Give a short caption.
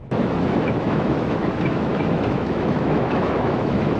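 Loud, steady rumbling road noise of a vehicle driving on a rough road.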